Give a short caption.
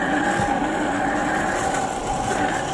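1/10-scale RC crawler truck's brushed electric motor and gearbox whining steadily as it crawls slowly over dry, cracked mud.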